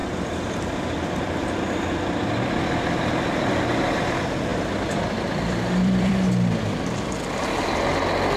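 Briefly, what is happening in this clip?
Diesel engine of an intercity coach running as it moves off and drives slowly through the bus station, over general traffic hum.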